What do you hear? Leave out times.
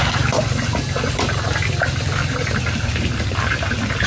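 Water trickling.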